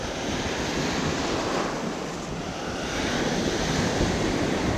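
Ocean surf breaking and washing through the shallows around people standing knee-deep, with wind noise on the microphone; a little louder from about three seconds in as a wave breaks close by.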